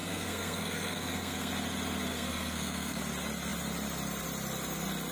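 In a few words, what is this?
truck engine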